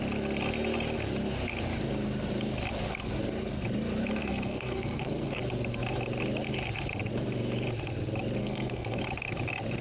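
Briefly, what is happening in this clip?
ATV engine running under load on a rough, rocky trail, its pitch rising and falling with the throttle, with frequent short rattles and clatter from the machine jolting over rocks.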